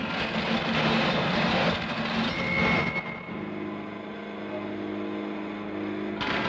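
Mechanical noise for about three seconds, with a brief high whistle in it. It settles into a steady low hum, then turns noisy again near the end.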